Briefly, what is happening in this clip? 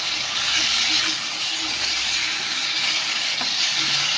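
Chopped onions and tomatoes sizzling steadily in hot oil in a frying pan while being stirred with a wooden spatula.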